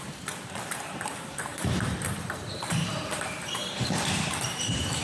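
Table tennis ball clicking off the bats and the table in a rally, with heavier thuds and short squeaks from the players' feet on the hall floor.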